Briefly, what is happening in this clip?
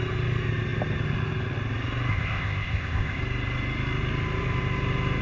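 ATV engine running steadily while riding, its pitch rising and dipping slightly, with a few short sharp knocks.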